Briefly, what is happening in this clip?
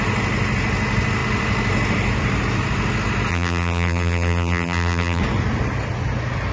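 JCB 3CX Eco Sitemaster backhoe loader's four-cylinder diesel engine idling steadily.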